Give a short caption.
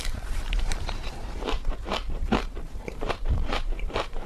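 Shaved ice dusted with matcha and milk powder being bitten and chewed, a fast, irregular run of crisp crunches.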